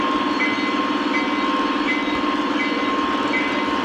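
O-gauge model train running on three-rail track, heard up close at track level: a steady motor and wheel whir with a constant whine and a short chirp repeating about every three-quarters of a second.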